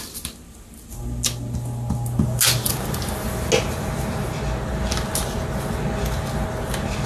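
Glue stick and paper being handled on a collage: soft rubbing and small taps, with two sharp clicks about a second apart near the middle. A steady low hum starts about a second in and continues.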